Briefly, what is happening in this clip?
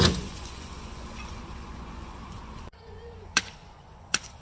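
Low engine rumble from a pickup truck pulling on a ratchet strap wrapped around a grapevine.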